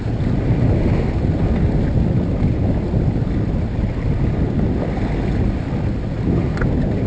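Wind buffeting a bow-mounted camera's microphone and water rushing along the hull of a small open-bow boat under way at trolling speed, a steady low rumble. One faint click about seven seconds in.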